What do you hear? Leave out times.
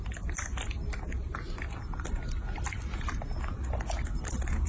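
Baby macaque sucking and chewing at the plastic spout of a snack pouch: many small wet smacking and clicking mouth sounds.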